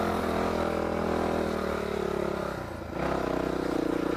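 Honda dirt bike's engine running under way, heard from on the bike. About three seconds in, the engine note drops and briefly quietens as the throttle is rolled off, then picks up again.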